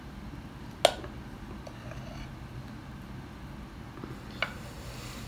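A metal spoon clicking sharply against a glass bowl once, about half a second in, and more faintly near the end, as thick cake batter is spooned in; otherwise only a faint steady hum.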